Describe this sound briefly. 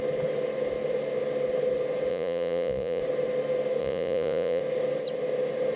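Incubator fan motor humming steadily with an even drone.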